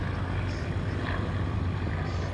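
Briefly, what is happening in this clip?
Spitfire and Hurricane flying a display, their V12 piston engines droning steadily with a deep low rumble.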